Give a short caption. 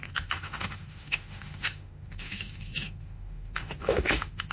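Pink paper wrapping handled close to the microphone: rustling, crinkling and tearing in bursts, with a few sharp clicks.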